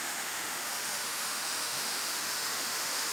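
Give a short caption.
Small waterfall and stream rushing steadily over rocks: an even, unbroken splashing.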